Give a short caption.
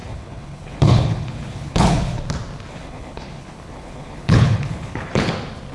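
A football being kicked and bouncing on a sports-hall floor: about six sharp thuds, each ringing on in a long echo off the hall's hard walls.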